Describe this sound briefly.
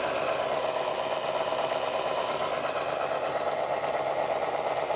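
Small DC electric motor driving the scale fan gearbox and drive shafts of a 1/6 scale model tank, running steadily with a whirring hum of motor and gears.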